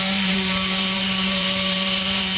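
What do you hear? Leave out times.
High-speed CNC router spindle face-milling an aluminium plate.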